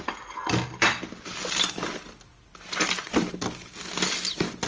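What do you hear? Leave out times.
Hands kneading and squishing a thick blue slime studded with small white cubes: a dense, continuous run of crackling pops and clicks.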